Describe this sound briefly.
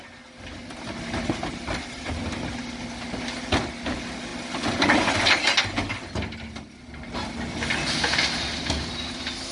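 Dennis Elite 6 refuse lorry running at the kerb, its engine humming steadily while the rear bin lift and body work.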